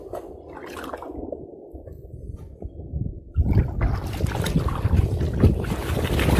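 Water trickling and sloshing around an inflatable kayak in shallow creek water, turning louder and rougher about three and a half seconds in.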